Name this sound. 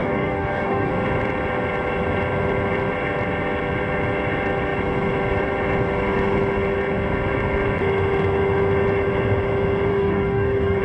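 model plane motor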